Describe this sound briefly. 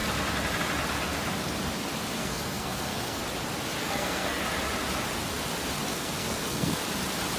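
Steady hiss of falling rain.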